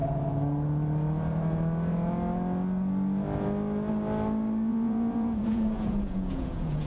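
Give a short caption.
A Peugeot 206 S16's 2.0-litre four-cylinder engine heard from inside the cabin while lapping a track.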